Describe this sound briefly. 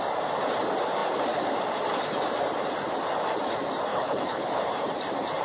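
Electric locomotive of an Indian Railways express train passing at speed with its horn held.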